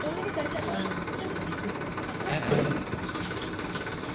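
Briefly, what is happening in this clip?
Wordless voice sounds.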